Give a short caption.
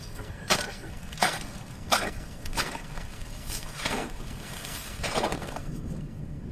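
Long-handled digging tool striking hard, stony soil as a pit is dug by hand.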